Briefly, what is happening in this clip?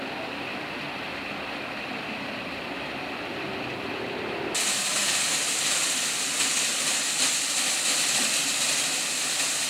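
Water from a cascade wall fountain and its row of foam jets, a steady rushing, splashing hiss.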